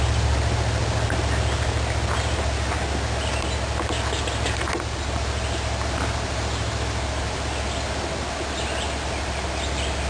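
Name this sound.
microphone noise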